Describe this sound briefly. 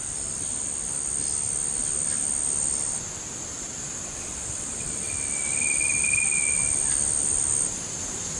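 Insects buzzing and chirping steadily in high-pitched pulses.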